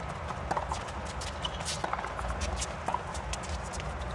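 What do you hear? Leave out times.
Tennis being played on a hard court: scattered sharp pops of the ball off the rackets and bouncing on the court, with players' footsteps, over a low steady hum.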